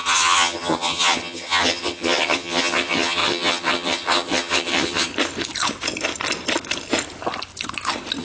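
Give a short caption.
Close-miked biting and crunchy chewing of fried tater tots in sauce.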